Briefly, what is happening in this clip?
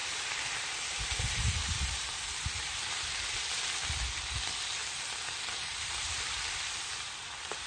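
Water spinach and grasshoppers sizzling in a small wok as they are stir-fried over a wood fire, a steady hiss with a few dull low bumps.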